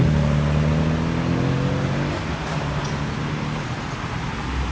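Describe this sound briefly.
Road traffic: a steady low rumble of passing cars.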